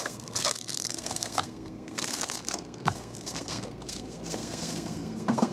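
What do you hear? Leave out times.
Plastic-wrapped trading card packs and their boxes being handled and stacked on a table: crinkling and crackling of the wrappers, with small knocks as they are set down.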